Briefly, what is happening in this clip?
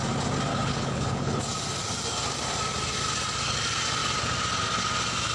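Engine-driven homemade circular saw running steadily, its large blade cutting through a mahogany log with a hissing whine.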